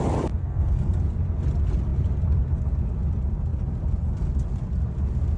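Steady low rumble of a moving car heard from inside the cabin. A hiss of road or wind noise over it cuts off abruptly about half a second in, leaving mainly the low drone.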